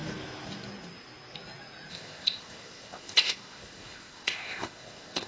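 Scattered light clicks and taps, about half a dozen over a few seconds, from plastic cosmetic jars, lids and small product boxes being handled on a counter.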